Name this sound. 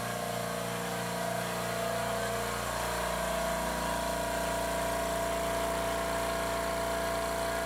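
air compressor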